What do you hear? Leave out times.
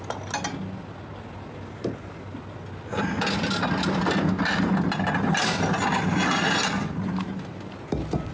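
A man eating fried red tilapia dipped in sambal belacan.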